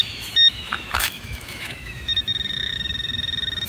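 Metal detector beeping over a target in a freshly dug hole: two short high beeps, then a single knock about a second in, then a long steady high tone that signals metal close by.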